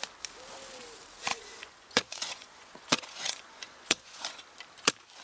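Folding spade stabbing into rock-hard, dry soil, about one sharp strike a second, as a burdock root is dug out.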